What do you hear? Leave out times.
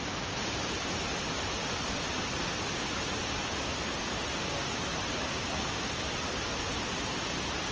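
Mooney Falls' waterfall, a steady rushing hiss of falling water.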